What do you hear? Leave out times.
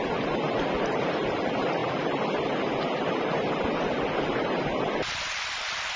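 Shallow river rushing steadily over rocks.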